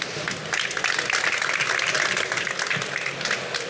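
Audience applauding: many hands clapping in a dense patter that swells about a second in and thins out near the end.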